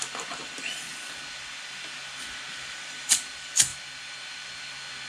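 A lighter struck twice: two sharp clicks about half a second apart, the loudest sounds here, after a few light handling clicks and rustles in the first second. A faint steady hum runs underneath.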